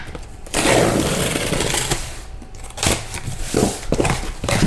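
Cardboard handling as a sealed trading-card case is opened: a scraping rustle about a second in, then a few light knocks and taps as a box is worked out of the case.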